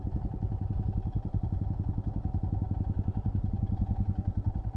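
Royal Enfield Himalayan's single-cylinder engine running at low revs with a steady, even beat of firing pulses as the bike creeps along a dirt track.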